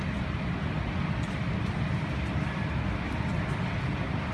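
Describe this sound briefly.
Steady low rumble with a faint hum from a Helsinki Metro M100-series train standing at the platform with its doors open.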